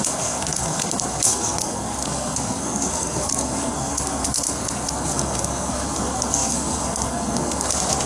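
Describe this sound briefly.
Campfire of dry branches crackling.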